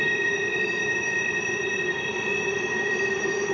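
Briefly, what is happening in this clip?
Freight train of coal hopper cars rolling by, the steel wheel flanges squealing against the rail on a tight curve: several steady high squeal tones held over the rumble of the passing cars.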